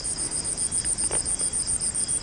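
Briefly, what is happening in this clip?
Steady chorus of night insects, a continuous high-pitched trill, with a fainter insect chirping in an even beat beneath it and a few faint clicks.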